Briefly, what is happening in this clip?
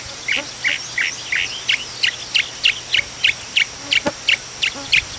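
Northern mockingbird singing.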